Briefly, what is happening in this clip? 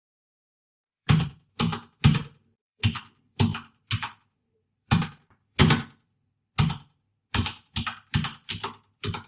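Computer keyboard typing.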